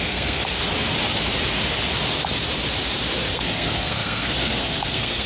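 Steady rush of falling water from a small waterfall, with five short plinks scattered irregularly through it.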